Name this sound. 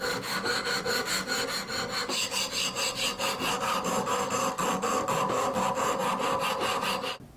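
sandpaper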